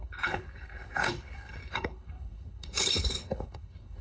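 Wrench clicking on a steel differential cover's fill plug as it is backed off, in a few separate sharp metallic clicks, then a short metal clatter about two and a half seconds in.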